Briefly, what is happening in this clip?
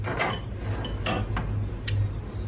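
Metal hand tools clinking and tapping at irregular intervals on the cylinder head bolts of a Fiat Ducato 1.9 diesel as they are angle-tightened a further 90 degrees, over a steady low hum.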